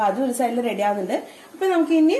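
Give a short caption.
A woman talking in continuous speech, with no other sound standing out.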